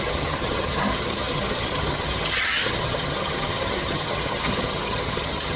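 Browned Italian sausage sizzling steadily in an enamelled cast-iron Dutch oven, with a louder rush of sizzle about two and a half seconds in as chopped onion goes onto the hot meat, and a few light knocks.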